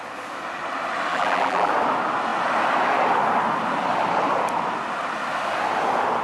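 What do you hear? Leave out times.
Road traffic passing on a main road.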